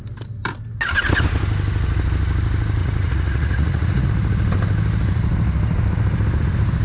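KTM 1290 Super Duke R V-twin motorcycle engines idling. After a few clicks, about half a second in, the nearer engine comes in with a brief whine and settles into a loud, steady idle.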